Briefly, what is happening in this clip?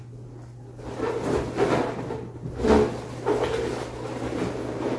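Inflated latex balloons rubbing against each other as clusters are pulled off a balloon column's pole.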